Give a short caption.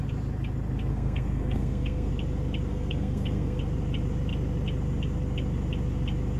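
Steady low hum of an idling vehicle engine.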